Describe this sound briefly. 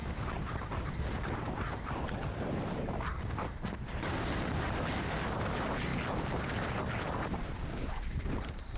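Wind rushing over a helmet-mounted camera's microphone as a mountain bike descends at speed, with its tyres crunching over gravel and the bike clattering over bumps.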